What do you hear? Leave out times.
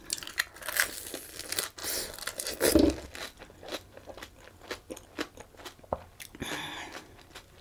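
Close-miked eating: crisp panipuri shells crunching as they are bitten, and chewing of chicken momo, in irregular loud bites and crunches.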